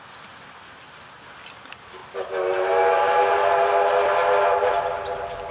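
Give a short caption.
Steam whistle of Victorian Railways J class locomotive J549.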